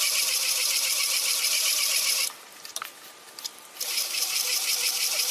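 Erlbacher circular sock knitting machine running, its needles clattering steadily as the cylinder turns. It stops for about a second and a half midway, with a single click in the gap, then starts up again.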